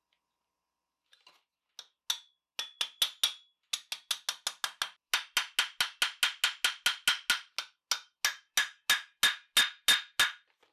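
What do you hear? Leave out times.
Mallet tapping a silver elephant bracelet on a bangle mandrel to bend its tusks and nose into a bangle shape.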